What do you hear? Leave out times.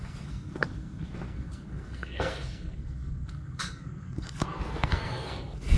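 Irregular knocks, clunks and thuds of household items and an aluminium ladder being handled and shifted about in a cluttered garage, with footsteps, over a steady low hum.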